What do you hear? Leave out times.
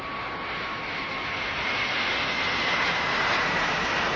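Embraer 190 jetliner's twin General Electric CF34 turbofan engines passing low overhead on landing approach, gear down.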